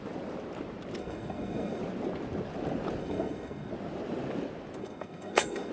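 Small metal clicks and taps from handling a Feuerhand 276 hurricane lantern's globe lever and wick knob, with the sharpest click about five and a half seconds in, over a steady low rushing background noise.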